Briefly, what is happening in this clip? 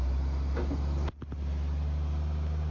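Dump truck engine heard from inside the cab while driving, pulling up in pitch through each gear.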